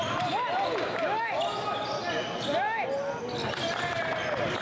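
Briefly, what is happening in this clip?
Live basketball game in a large gym: a basketball being dribbled and bounced on a hardwood court, sneakers squeaking, and players' indistinct voices calling out.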